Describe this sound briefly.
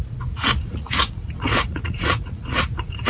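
A person chewing and biting food.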